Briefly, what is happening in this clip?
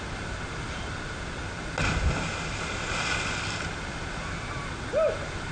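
A person jumping from a rock ledge into a river.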